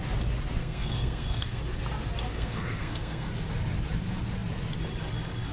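Whiteboard being wiped clean with a duster: a run of faint, short rubbing strokes over the board, with a low steady hum underneath.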